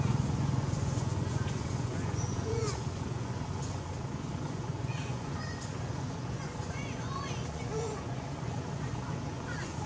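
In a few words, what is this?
traffic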